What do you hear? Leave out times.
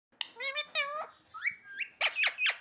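Indian ringneck parakeet calling with sharp, high squawks.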